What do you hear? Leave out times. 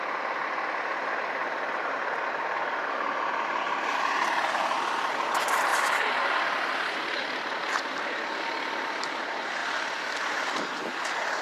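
Steady loud running of fire apparatus on scene, a truck's engine and pump noise.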